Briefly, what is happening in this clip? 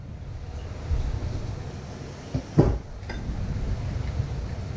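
Kitchen clatter of cookware being handled.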